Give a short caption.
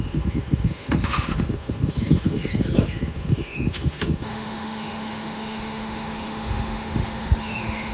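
A steady chorus of night insects such as crickets, with small scattered chirps.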